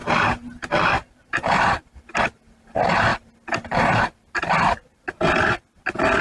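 Chainsaw file rasping across the cutters of a full-complement saw chain: about ten quick, even strokes, roughly one and a half a second.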